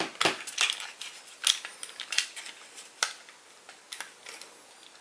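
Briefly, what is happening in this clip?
Plastic parts of a transformable robot toy figure clicking and clacking as hands tuck its panels and tabs into place.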